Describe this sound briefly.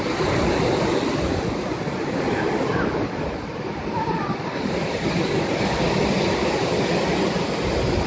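Ocean surf washing in below, a steady noise rising and falling with the sets.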